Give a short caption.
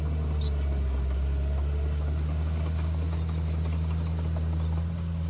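Heavy diesel construction machinery running.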